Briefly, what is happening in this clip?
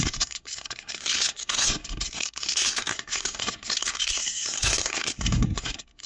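Foil wrapper of a hockey card pack being torn open and crinkled by hand.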